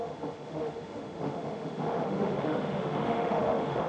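Steam locomotive pulling into a station, its rumble growing louder and stepping up about two seconds in, with a steady pitched note running through it.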